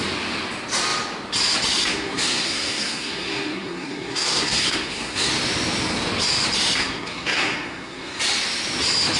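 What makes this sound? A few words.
wire mesh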